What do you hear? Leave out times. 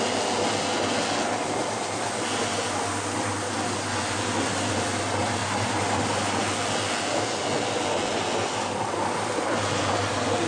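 Single-disc floor machine running steadily with an even hum, its white pad buffing oil into an oak parquet floor.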